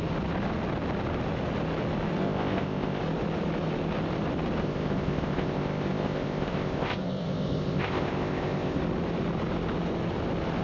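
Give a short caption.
Motorbike engine running steadily while riding, a constant low drone under rushing wind on the microphone and road noise.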